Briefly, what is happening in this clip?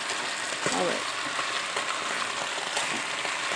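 Chicken breasts sizzling in hot oil in a multi-cooker pot, a steady frying hiss, with occasional light clicks of tongs against the pot as the pieces are turned.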